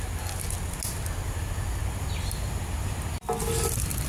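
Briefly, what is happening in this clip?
Rural outdoor background with chickens clucking now and then over a low steady hum, and a few sharp knocks.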